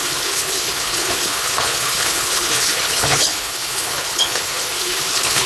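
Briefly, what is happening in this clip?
Chicken pieces sizzling in a Saladmaster stainless-steel skillet, frying without added oil in the fat and juices rendered from the chicken itself.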